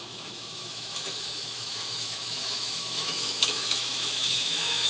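Model locomotive's 5-pole motor with ball bearings and its gearbox running along the track: a steady high whine that grows louder, with a few light clicks about three and a half seconds in.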